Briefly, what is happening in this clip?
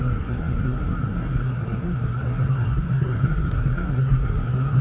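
Pavement milling machine running as it cuts the road surface: a steady engine drone with a higher whine, slowly growing louder as it comes closer.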